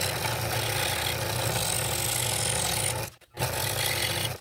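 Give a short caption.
Scroll saw running with a number 3 blade, the blade stroking up and down as it cuts the fretwork pattern in the wood, a steady mechanical run with a low hum. The sound breaks off in several short silent gaps.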